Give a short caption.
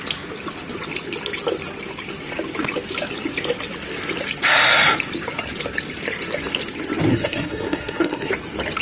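Water running from a chrome tap into a ceramic wall-mounted washbasin, splashing steadily around the drain.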